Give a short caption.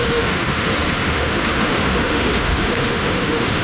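A flying insect buzzing close by.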